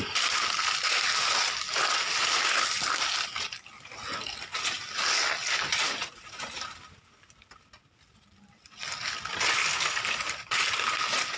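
Cacao tree leaves and branches rustling in bursts as a hand reaches in among them to pick pods, with a pause of about two seconds past the middle.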